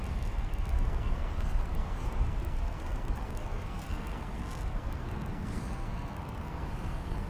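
Gusty wind buffeting the microphone: a low, rumbling rush that swells for a couple of seconds near the start, then settles.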